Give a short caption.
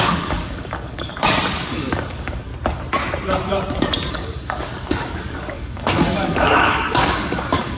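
Badminton rackets striking a shuttlecock through doubles rallies.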